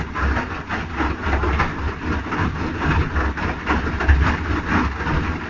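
Haier I-Pro Series 7 (HW80-B14979) front-loading washing machine drum tumbling wet laundry in water. Sloshing and swishing come with low thuds as the clothes drop, repeating at an uneven pace.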